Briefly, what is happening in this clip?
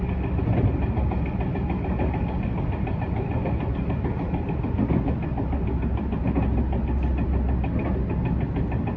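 Diesel railcar's engine running steadily, with train running noise and a few light clicks, heard from inside the rear of the car.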